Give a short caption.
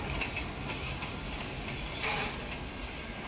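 Steam hissing from a small tank locomotive with scattered clicks and knocks.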